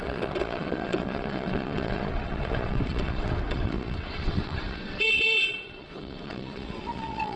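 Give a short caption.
Steady wind and road noise while riding an electric bike through traffic.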